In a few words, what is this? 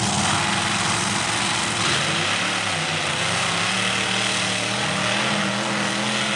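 pulling tractor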